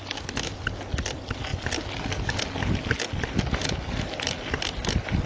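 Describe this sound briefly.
Mountain bike ridden fast along a dry dirt track: tyres rolling over loose dirt and gravel, with frequent irregular clicks and rattles from the bike, over low wind rumble on the camera microphone.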